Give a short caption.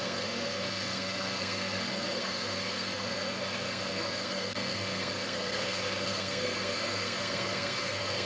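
Electric juicer-blender motor running steadily under load, blending cream into a mango and milk mixture.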